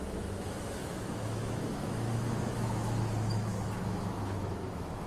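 City street traffic with the low drone of a passing city bus engine, which grows louder about one and a half seconds in and then fades.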